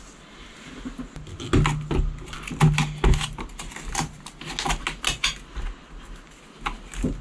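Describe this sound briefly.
Hard plastic clicks, knocks and clatter of an RT101 keyboard being taken apart by hand, as its case frame and key plate are handled and lifted off.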